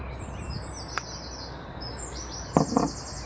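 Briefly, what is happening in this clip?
Small songbirds chirping in quick repeated series over a steady outdoor background hum, with a few light ticks of a metal spoon against a ceramic bowl as honey is stirred.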